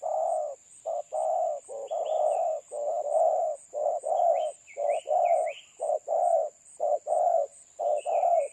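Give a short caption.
Spotted dove cooing.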